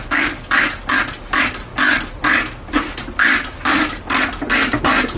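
Hand-pumped plastic trigger spray bottle squeezed over and over, about two to three sprays a second, each a short hiss of water mist, wetting sand and soil.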